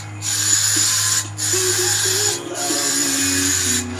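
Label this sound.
wood sawing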